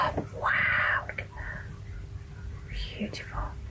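A person's soft, breathy whispering: a short whispered phrase about a second in, and a fainter one near the end.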